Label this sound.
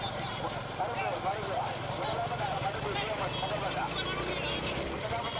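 motorbike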